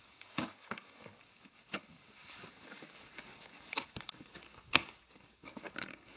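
Handling of a cardboard toy box: a few scattered light knocks and scrapes, the sharpest about five seconds in.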